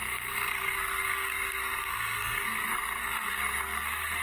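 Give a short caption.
BMW R 1200 GS boxer twin engine running while the bike is ridden through bends, its pitch rising and falling again and again with the throttle, under a steady rush of wind noise.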